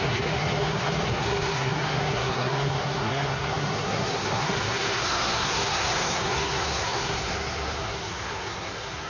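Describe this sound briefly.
A diesel RTS city transit bus pulling away close by, its engine loud and rising in pitch as it accelerates.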